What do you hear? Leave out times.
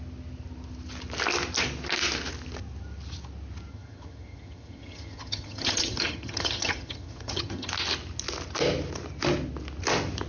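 Hands kneading and squeezing thick slime mixed with makeup and clay, giving sharp sticky crackles and pops. The crackling comes in runs.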